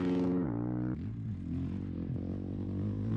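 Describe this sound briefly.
Honda CRF450RW four-stroke single-cylinder motocross engine revving hard and backing off over and over, its pitch climbing and dropping as the throttle is opened and closed through jumps and corners. The sound breaks off abruptly several times and starts again at a different pitch.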